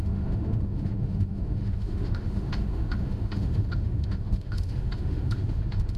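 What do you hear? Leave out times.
Cabin noise of a 2024 GAC GS3 Emzoom crossover being driven briskly in sport mode: a steady engine and road rumble.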